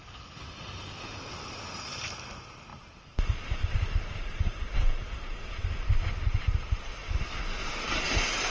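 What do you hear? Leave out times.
Surf washing over a rocky shore, with wind on the microphone.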